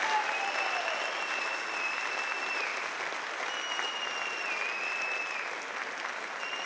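Audience applauding steadily. Long, high, shrill whistles from the crowd ring over it three times, each holding one pitch for a second or two before dropping off.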